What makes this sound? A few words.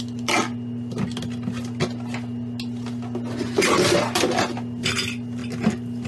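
containers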